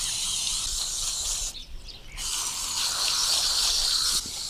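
Garden hose spray nozzle hissing as the water rinses a dog's dyed paws on concrete, with a brief break in the spray about two seconds in.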